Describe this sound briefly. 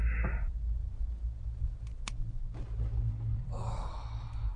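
Low, steady rumbling drone of a horror soundtrack.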